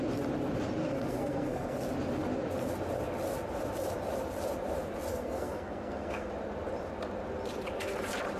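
Repeated light rubbing strokes over a steady low hum.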